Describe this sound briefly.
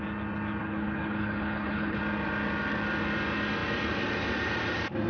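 Experimental horror film score played in reverse.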